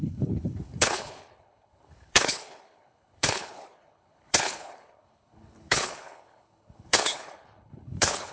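Armscor Citadel full-size 1911 pistol firing a steady string of seven single shots, a little over a second apart, each with a short echo. A low rumbling noise comes before the first shot.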